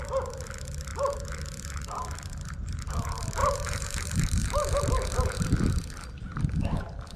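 A dog barking repeatedly in short, pitched barks, often two in quick succession, with wind rumbling on the microphone.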